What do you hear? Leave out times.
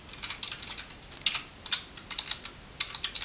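Typing on a computer keyboard: irregular clusters of key clicks with short pauses, as a line of code is typed.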